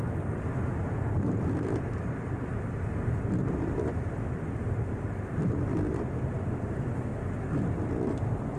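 Steady road noise inside a moving car's cabin: engine and tyres running on wet, slushy interstate pavement, a low even rumble.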